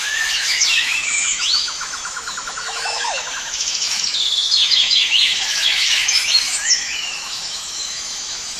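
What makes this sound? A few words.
bird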